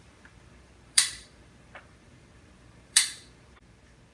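Handheld caulking gun clicking as it is worked: two loud, sharp clicks about two seconds apart, with a few fainter clicks before them and a small one in between.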